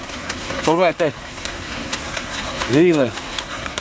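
Young children's voices calling out without words: two short calls about a second in and one longer call, rising then falling in pitch, about three seconds in.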